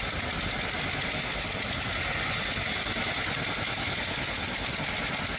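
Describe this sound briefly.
Twin-turbine military helicopter running on the ground with its four-blade main rotor turning: a steady turbine whine over the rotor and engine noise.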